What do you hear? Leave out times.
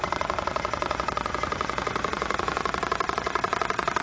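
Computer-controlled industrial pattern sewing machine (Dematron DM-1280) stitching steadily through a clamped upholstery panel, a rapid, even run of needle strokes.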